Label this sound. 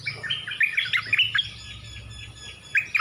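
bulbul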